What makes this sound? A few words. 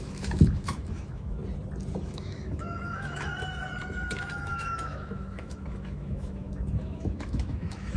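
rooster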